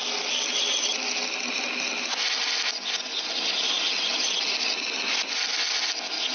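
Dozens of glass marbles rolling and clattering down a wooden wave-shaped slope track, clicking against each other and the wood in a dense, steady rattle.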